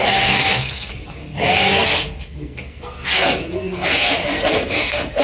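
People talking in short stretches separated by brief pauses.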